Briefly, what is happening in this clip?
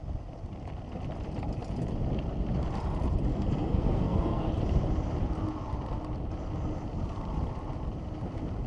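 Wind rushing over the microphone of a mountain bike descending a dirt singletrack.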